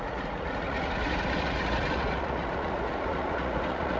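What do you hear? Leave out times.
Two Class 47 diesel locomotives coupled in tandem, their Sulzer twelve-cylinder engines working as they move off and pass.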